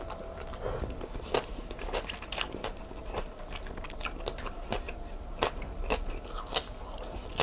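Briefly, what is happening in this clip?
Close-miked chewing and biting as a man eats string bean adobo and rice by hand: wet mouth sounds broken by frequent irregular sharp clicks and crunches.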